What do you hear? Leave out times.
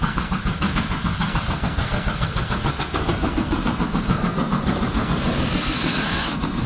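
NSW C38-class steam locomotive 3801 passing close at speed, its exhaust beating quickly.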